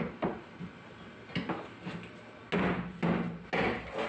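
Plastic inverter battery cabinet top panel being pressed and thumped down by hand to snap it onto the side walls: a few light knocks, then three firm thumps about half a second apart near the end.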